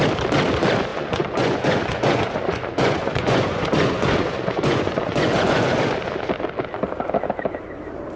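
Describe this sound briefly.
Lesli Powerhouse, a 100-shot 25 mm compound firework cake, firing in rapid succession: a dense stream of launch thumps and shell-burst bangs.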